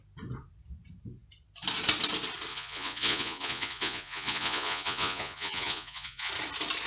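Baking paper crinkling and rustling as it is handled on a baking tray: a rapid, continuous crackle that starts about one and a half seconds in, after a few faint clicks.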